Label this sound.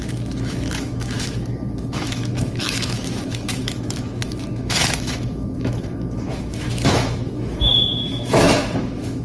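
plastic packaging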